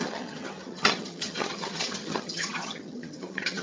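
Wet clay being worked by hand on a potter's wheel: irregular wet squelching and splashing over a steady low hum, with one sharp knock about a second in.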